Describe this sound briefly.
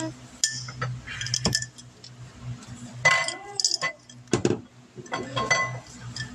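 Irregular metal clinks and clicks as a new camshaft is worked into a 5.7 Hemi engine block and the cam gear and timing chain are fitted, over a steady low hum.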